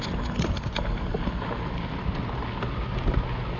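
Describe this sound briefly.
Wind buffeting the microphone and fat tyres rumbling over a dirt trail while riding an electric fat-tire bike, with a faint steady whine underneath.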